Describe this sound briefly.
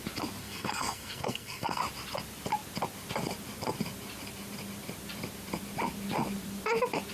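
Young infant making short fussing sounds and grunts in brief bursts, mixed with rustling and handling clicks of clothing and the phone.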